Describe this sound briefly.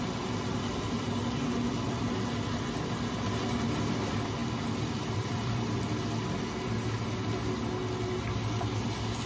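Steady low mechanical hum of a kitchen fan running, over the soft hiss of kimchi fried rice frying in a pan on an induction hob as it is stirred with a wooden spatula.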